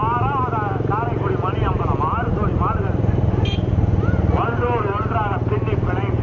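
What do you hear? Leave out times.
A motor vehicle engine running steadily beneath men's repeated shouting and whooping in quick bursts, urging on racing bullock carts.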